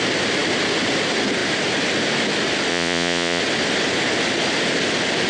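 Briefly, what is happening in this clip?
Debris flow of rock, mud and water coming down a scree slope: a steady, unbroken rushing noise with no let-up.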